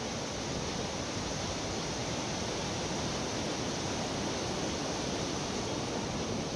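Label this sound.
river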